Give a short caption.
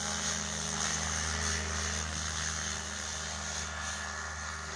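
Motorized hang-glider trike's engine and pusher propeller running up close by.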